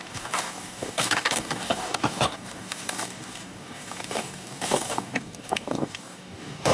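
Irregular knocks, clicks and rustling from handling newly bought tools in a plastic shopping bag, the sharpest knock a little before the end, over a faint steady low hum.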